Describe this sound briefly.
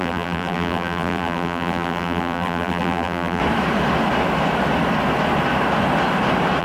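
Freight train's wagons rolling away along the track: a steady rumble with wheel clatter on the rails.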